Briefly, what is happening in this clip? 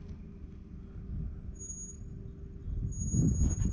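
Fillet knife working a fish fillet on a plastic fillet table.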